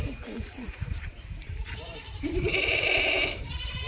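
A goat bleating once: a long, wavering bleat starting about two and a half seconds in and lasting about a second.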